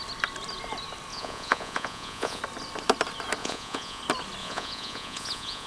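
Small songbirds singing, a stream of quick, high, wavering chirps, with several sharp clicks scattered among them.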